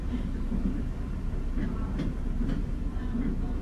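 Taiwan Railways DRC1000-series diesel railcar running at about 70 km/h: a steady low rumble from the engine and running gear, with a few sharp wheel clicks about two seconds in.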